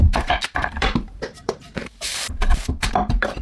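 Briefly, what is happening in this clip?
Onion being handled and chopped on a wooden cutting board: an irregular series of sharp knife knocks and clicks.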